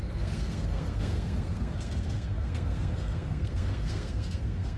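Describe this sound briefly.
Tram running on its track: a steady rolling rumble of wheels on rail, with scattered clicks and a few brief high-pitched squeals from the wheels.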